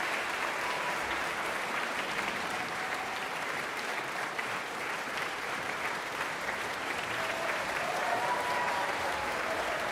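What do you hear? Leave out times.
Large concert audience applauding steadily, with a few cheering voices rising above the clapping now and then.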